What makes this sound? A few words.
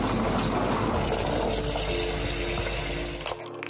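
water tap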